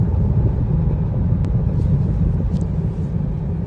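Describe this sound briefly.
Steady low rumble of a car driving along a road, heard from inside the cabin: tyre and engine noise.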